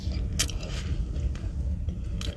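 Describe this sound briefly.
A person chewing a soft, cake-like cookie close to the microphone: faint mouth sounds and small clicks.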